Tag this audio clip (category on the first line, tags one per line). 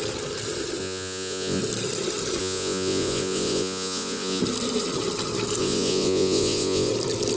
Sound effects > Objects / House appliances
effect
h2o
sink